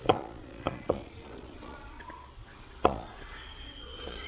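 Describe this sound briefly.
A handful of light, sharp clicks and knocks as a differential's ring gear and carrier are handled and turned.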